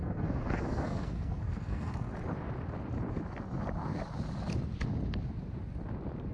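Wind buffeting the camera microphone in flight under a paraglider: a steady, low-pitched rush.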